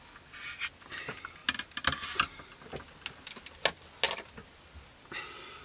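Handling noise of a plastic scale model aircraft on a cutting mat: scratchy rubbing with a string of light clicks and taps, and a second brief scratchy rub near the end.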